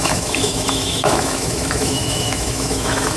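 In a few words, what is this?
spoon stirring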